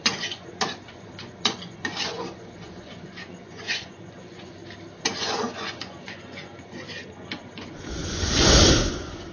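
Metal spatula scraping and clicking against a wok as cooked chicken mince filling is stirred. About seven and a half seconds in, a louder rush of noise swells and fades over a second or so.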